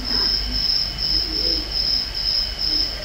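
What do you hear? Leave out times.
Insect chirping.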